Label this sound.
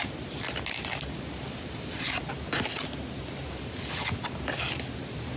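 trading cards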